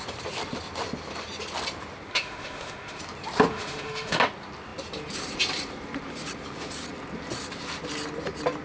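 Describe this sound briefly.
Cleaver cutting a cabbage on a wooden cutting board.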